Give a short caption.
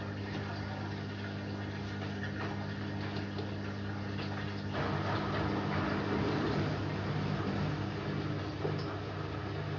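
Miele Softtronic W5820 front-loading washing machine running a wash cycle: a steady low hum with water noise in the drum.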